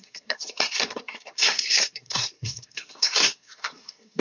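Plastic wrapping on a sealed trading-card box crinkling and tearing as it is pulled open by hand, a quick run of sharp crackles.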